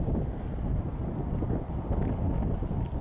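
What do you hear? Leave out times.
Wind buffeting the microphone, a low rumble that rises and falls in gusts.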